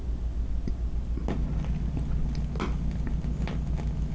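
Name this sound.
turntable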